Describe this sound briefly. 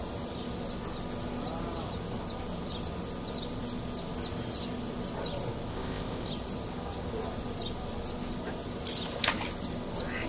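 Small birds chirping: many short, high, downward chirps, irregular and overlapping, over a steady low background.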